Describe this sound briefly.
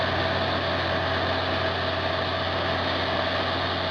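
Caterpillar D11N bulldozer with a Cat C27 ACERT V12 diesel running steadily under load as it pushes a large load of dirt downhill.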